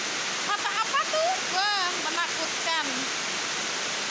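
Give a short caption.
Steady hiss of rain throughout, with cats mewing over it.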